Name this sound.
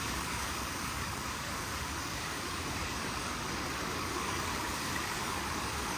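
car wash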